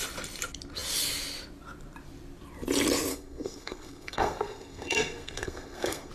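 Eating at a table: chopsticks clicking against dishes and soft chewing, with two sharp clicks a little past halfway and a couple of short rushing mouth noises before them.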